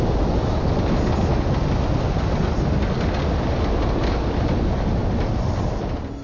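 Steady wind rushing with a deep rumble, fading out near the end.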